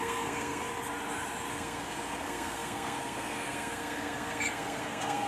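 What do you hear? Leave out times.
Massey Ferguson 385 tractor's four-cylinder diesel engine running steadily under load while it drives a rear-mounted 60-blade rotavator churning through field soil.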